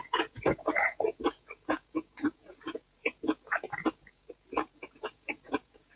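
Close-miked chewing of raw vegetables: irregular wet crunches and mouth clicks, several a second.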